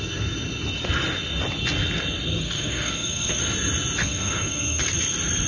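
Forest insects droning steadily in several high, unbroken tones, with light crunching footsteps on the dry leafy dirt trail about once a second.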